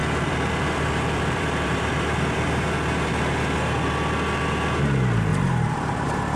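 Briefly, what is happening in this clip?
Kubota DC-70 rice combine harvester's diesel engine running steadily.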